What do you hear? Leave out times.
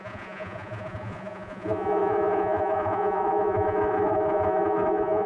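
Diesel locomotive air horn sounding a long blast for a grade crossing.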